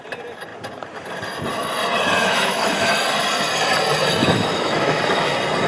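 Steel runners of a Class 3 ice yacht rumbling and hissing over clear black ice. The sound swells about two seconds in as the yacht slides close past, then stays loud.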